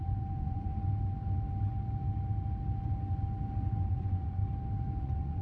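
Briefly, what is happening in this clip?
A Boeing 777-300ER's GE90-115B jet engines at takeoff thrust during the takeoff roll, heard from inside the cabin. A steady low rumble carries a single steady whine above it.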